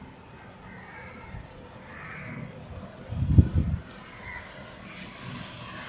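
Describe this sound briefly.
Crows cawing repeatedly over a faint hiss, with several low bumps on the microphone.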